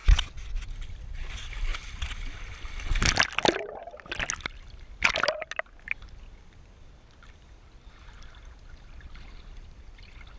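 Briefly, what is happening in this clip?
Pool water splashing and sloshing right against a camera held at the water's surface.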